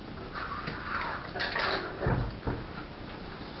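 Hands fitting parts onto a 3D printer's frame: faint scattered rustling and small clicks, with a low thump a little over two seconds in, over a steady background hiss.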